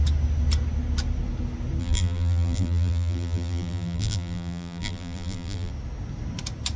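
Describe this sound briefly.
Sharp metallic clicks and clinks, scattered irregularly, from a socket wrench working the head bolts of a cylinder head as they are loosened again during the torque-down procedure. A steady low hum runs underneath.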